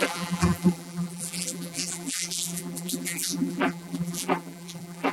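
A heat gun's blower cuts off just after the start. It is followed by a knock, then faint scattered crackles and taps from hands pressing warm Worbla thermoplastic sheet over a foil-covered face mold.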